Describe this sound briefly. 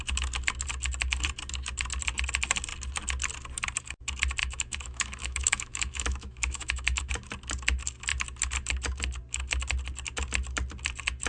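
Computer keyboard typing: a rapid, continuous run of key clicks, with a steady low hum underneath.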